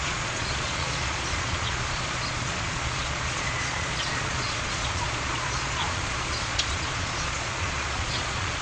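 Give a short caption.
Steady outdoor background noise: an even hiss over a low hum, with faint scattered ticks.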